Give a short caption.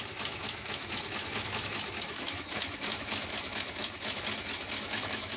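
A sharp knock.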